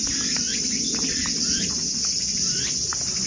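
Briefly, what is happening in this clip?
Steady high-pitched insect chorus.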